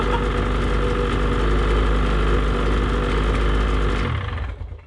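Ski-Doo MXZ 850 snowmobile's two-stroke twin engine idling steadily, then switched off about four seconds in and winding down to a stop.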